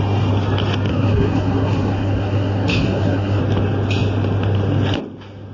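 Steady low hum of indoor room tone, with a few faint ticks and one sharp click near the end as shrink-wrapped vinyl records in a wooden bin are handled.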